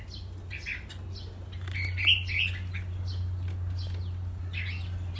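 Caged red-whiskered bulbuls chirping in short, scattered calls, loudest about two seconds in, over a steady low hum.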